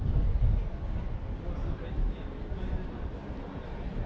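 Wind buffeting the microphone in an irregular low rumble, strongest for about the first second and then easing, over faint voices of people in the street.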